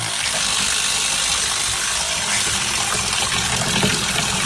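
12 V DC diaphragm spray pump running steadily, its motor and diaphragm giving a constant mechanical hum, while the jet from its outlet hose churns and splashes the water in a plastic tub.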